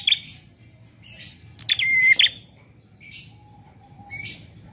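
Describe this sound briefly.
Prinia (prenjak) calling.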